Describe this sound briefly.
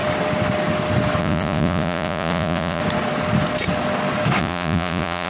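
Steel scissors snipping through folded paper, with paper rustling as it is turned.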